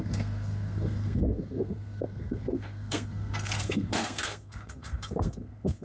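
A string of irregular metallic clinks and knocks over a steady low hum.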